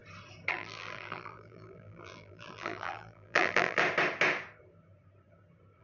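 Wooden spatula stirring and scraping beef masala in an aluminium pressure cooker, then five quick knocks of the spatula against the cooker's rim about three and a half seconds in.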